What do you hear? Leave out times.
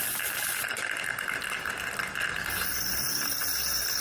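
Satelec piezoelectric ultrasonic handpiece with a Perfect Margin insert working along the margins of prepared front teeth: a high-pitched buzzing chatter.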